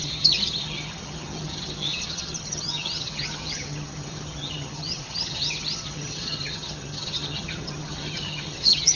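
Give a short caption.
Several birds chirping and calling, with short rapid chirps and a few louder sharp calls scattered through, over a steady high-pitched insect drone.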